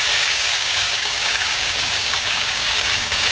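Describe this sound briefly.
Whole fish deep-frying in a wide pan of hot oil: a steady sizzle.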